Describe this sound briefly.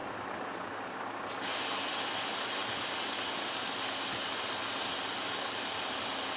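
MAN truck's diesel engine running as the tractor unit drives a loaded tipper semi-trailer over gravel.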